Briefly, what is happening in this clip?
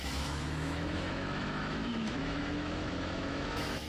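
Hero Xtreme 160R's single-cylinder engine held at high revs on the drag-race start line, the revs wavering up and down as the throttle is worked.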